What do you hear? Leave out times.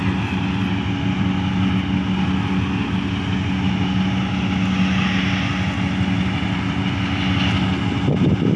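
Diesel-electric locomotive engine droning steadily as the train pulls out at low speed.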